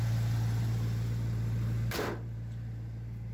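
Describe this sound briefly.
Chevrolet 350 small-block V8 in a 1985 Chevy C10 idling steadily with a low, even hum.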